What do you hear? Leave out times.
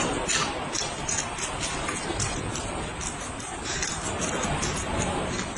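Irregular small clicks and crackles of eating at a table: shrimp shells being peeled by hand and chopsticks tapping a bowl.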